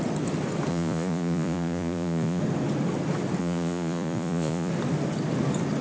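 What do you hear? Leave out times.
A boat pushing through broken river ice: a steady rumble of the engine and ice grinding along the hull.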